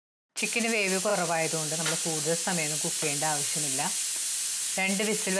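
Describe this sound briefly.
Stovetop pressure cooker hissing as steam is let out to release its pressure before opening.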